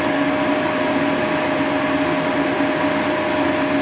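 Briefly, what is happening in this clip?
Electrolux bagless cyclonic canister vacuum cleaner running steadily, sucking wasps in through its hose: an even rushing motor whine with one clear steady tone, unchanged throughout.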